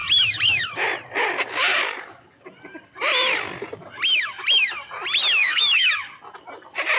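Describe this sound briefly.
A flock of Eurasian wigeon, the drakes calling again and again with high whistled 'whee-oo' notes that rise and fall, in clusters with short gaps between them. Bursts of harsher, noisier sound mix in among the whistles.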